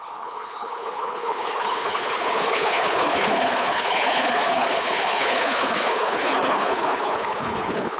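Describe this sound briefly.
A České dráhy CityElefant double-deck electric unit passes at speed.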